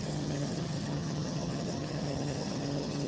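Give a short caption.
A Pilatus PC-12's single Pratt & Whitney PT6A turboprop running steadily at taxi power, with a loud, high turbine whine.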